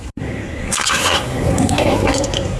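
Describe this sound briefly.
Plastic toy jet ski cracking and snapping under a car tyre.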